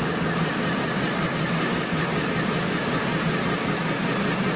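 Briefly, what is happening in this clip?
Mini portable sewing machine's small electric motor running steadily under the foot pedal, spinning the bobbin on the handwheel winder spindle to wind thread onto it.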